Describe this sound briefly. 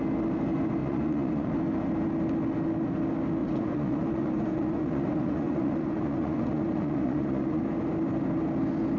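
Steady cabin drone of a Boeing 767-300ER in flight, heard from just forward of its GE CF6 turbofan engine: engine and airflow noise with a strong low hum and a faint high tone, unchanging throughout.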